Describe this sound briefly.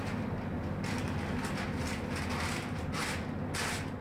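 Sheets of newsprint rustling, crackling and being torn into strips.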